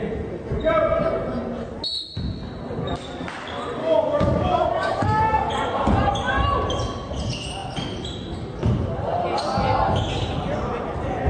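Basketball game sounds echoing in a large gym: a basketball bouncing on the hardwood floor, mixed with players' and spectators' voices.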